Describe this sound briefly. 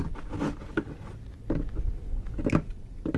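Irregular plastic clicks and scrapes as needle-nose pliers work at the plastic filter insert inside a plastic gas can's spout, with a few low knocks from the can being handled.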